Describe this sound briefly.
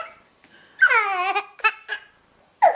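A baby laughing in repeated high-pitched fits of belly laughter, each bout a quick run of chopped "ha" sounds, with short pauses between the bouts.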